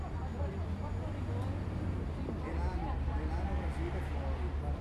Strasenbar in Tirano Italien an der Flaniermeile